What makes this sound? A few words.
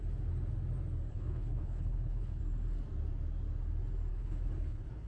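boat engine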